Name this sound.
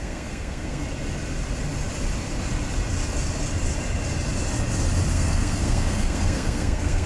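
freight train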